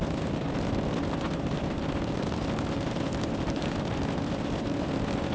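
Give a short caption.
Boat engine running steadily under wind noise on the microphone.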